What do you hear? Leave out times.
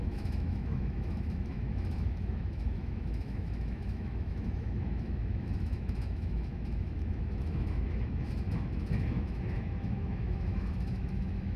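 Stadler GTW-D diesel-electric railcar under power, heard from inside the passenger cabin next to its engine module. The diesel engines run hard with the electric traction motors, over a steady low rumble of the wheels on the rails.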